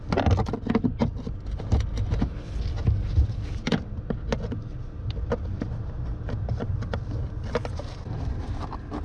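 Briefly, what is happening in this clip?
Metal hand tools, a pry tool and screwdrivers, clicking, knocking and scraping on a Mercedes W126's bare floor pan as trim and debris are worked loose. The knocks come irregularly, over a steady low rumble.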